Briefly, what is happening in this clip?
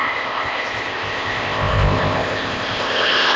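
Delta Boeing 767-300ER's twin jet engines on final approach.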